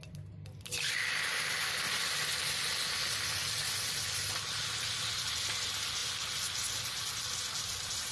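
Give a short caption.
Raw chicken pieces hitting hot oil in an iron kadai.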